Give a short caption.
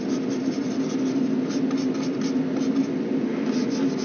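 Flat paintbrush scrubbing oil paint in runs of quick, scratchy strokes with short pauses, over a steady low hum.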